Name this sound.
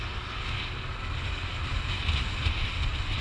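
wind noise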